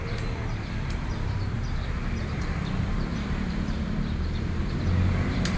Wenchang Park - Hot noon
Hot noon, in the Park, Sony PCM D50 + Soundman OKM II